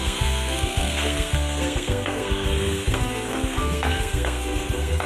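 Grated ginger sizzling as it fries in hot sesame oil in a steel pan, with a few sharp clicks about halfway through.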